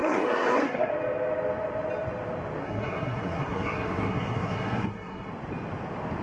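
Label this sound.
steam whistle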